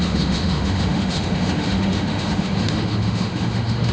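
A steady low engine hum, with one sharp click about two and a half seconds in.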